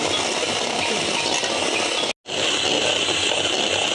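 Electric hand mixer running, its steel beaters whirring and clinking against a stainless steel bowl as they beat whipping cream powder with milk. The sound cuts out for a moment a little past halfway, then resumes.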